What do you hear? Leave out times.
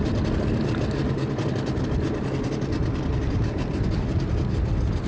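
Mercury outboard motor running steadily with a low rumble.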